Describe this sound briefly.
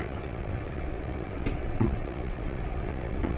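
Sparse small clicks and taps of fingers and a metal tool handling an iPhone 6 display assembly.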